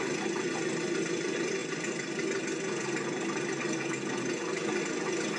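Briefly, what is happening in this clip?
A small motor running steadily with a light rattle, unchanging throughout.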